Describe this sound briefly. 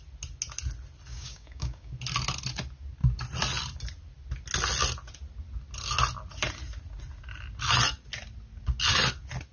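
Adhesive tape runner drawn across paper in about a dozen short strokes, its roller and gears turning with each pass as it lays adhesive on the planner page.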